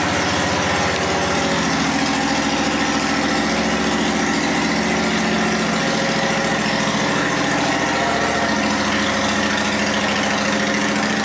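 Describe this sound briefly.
The V-twin engine of a 2014 Honda Shadow Spirit 750, fitted with Cobra aftermarket exhaust pipes, idling steadily.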